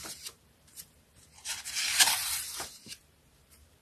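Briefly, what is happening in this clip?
Sketchbook pages being turned by hand: paper rustling and flapping in several short bursts, with quiet between them.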